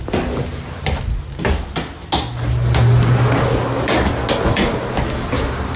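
Someone moving about a room and handling things: scattered knocks and clicks, with a low hum for a second or so a little over two seconds in.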